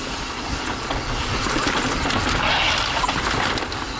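Mountain bike rolling over a dirt trail: a steady rumble of tyres on dirt with small rattles and clicks from the bike, and wind buffeting the microphone, growing louder toward the end.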